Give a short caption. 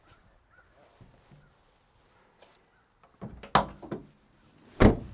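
Rear barn door of a 2019 Nissan NV200 cargo van being handled and shut.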